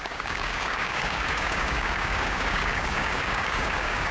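Concert audience applauding: a few scattered claps at first, swelling within about a second and a half into full, steady applause.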